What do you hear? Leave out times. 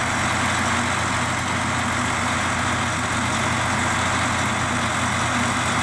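The 500 hp John Deere diesel engine of a self-propelled hay mower running steadily, with steady whining tones over its low drone.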